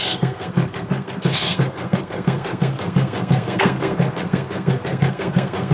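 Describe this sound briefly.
CNY portable computerized embroidery machine stitching a design: a steady, fast, regular needle rhythm while the embroidery unit moves the hoop. A few brief hissing noises come and go over it.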